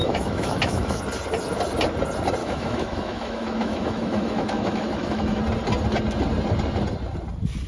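Anchor chain rattling out through the windlass at a catamaran's bow after the bridle has been attached, a dense run of metallic clicks. A steady hum joins about two and a half seconds in, and the rattle stops shortly before the end.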